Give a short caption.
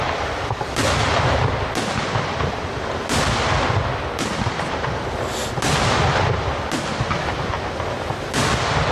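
Aerial fireworks display.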